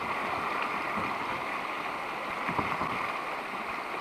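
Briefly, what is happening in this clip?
River rapids rushing steadily, heard close to the water from a kayak running the whitewater.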